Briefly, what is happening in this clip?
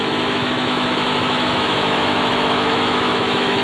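Car engines held at high revs during tyre-smoking burnouts, the tyres spinning on the pavement.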